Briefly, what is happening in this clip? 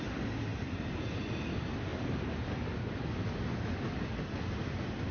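Double-stack intermodal freight train's well cars rolling past, a steady loud rumble of steel wheels on rail with clicking as the wheels pass over the rail joints.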